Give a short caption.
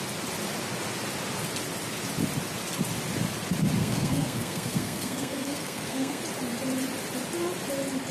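Heavy cyclone rain and wind: a steady even hiss of rain.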